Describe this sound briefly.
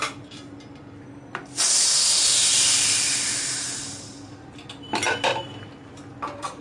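Pressure cooker venting: steam hisses out of the valve as the weight is held down with a spatula.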